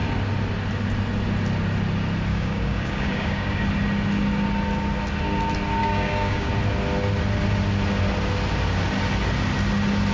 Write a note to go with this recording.
small roadside park in Berlin, drizzling rain, "h2 handyrecorder"